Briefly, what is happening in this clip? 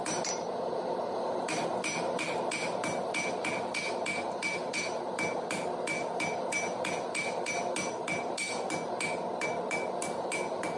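A power hammer pounds a 5/8-inch steel round bar in rapid, evenly spaced blows.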